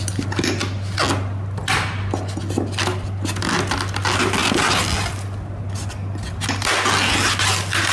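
Scissors snipping through clear plastic film wrapped over a plastic tray, then the film torn and pulled off with crinkling. There is a sharp click about six and a half seconds in.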